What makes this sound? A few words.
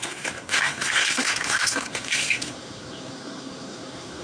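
plastic wrap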